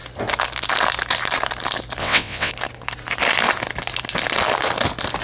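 Foil wrapper of a Panini Chronicles baseball card pack crinkling as it is opened by hand, in two bouts of crackling with a short pause in the middle.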